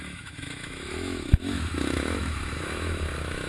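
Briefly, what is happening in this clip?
Dirt bike engine running and revving while ridden over a rough, rutted trail, with sharp knocks and clatter as bumps jolt the bike.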